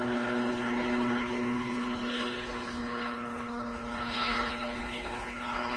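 Radio-controlled model airplane's DLE-35 single-cylinder two-stroke gasoline engine and propeller running in flight overhead, a steady buzzing drone. The pitch and loudness rise slightly near the end.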